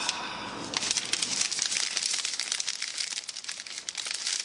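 Thin plastic protective sleeve being peeled off a new laptop and crinkled in the hands: a dense, continuous crackling that stops abruptly near the end.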